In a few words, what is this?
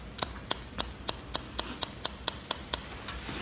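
scissors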